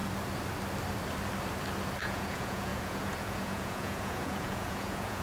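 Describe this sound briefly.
Four short clinks of a utensil knocking against a glass mixing bowl while cream is added to cheesecake batter, the last a quick double. A faint steady hum runs underneath.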